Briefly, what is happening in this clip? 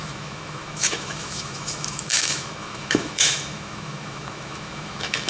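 Small hard plastic model-kit parts being handled: a few sharp clicks and taps as pieces knock together and are set down on a cutting mat.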